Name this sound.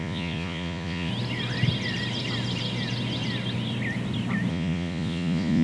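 birds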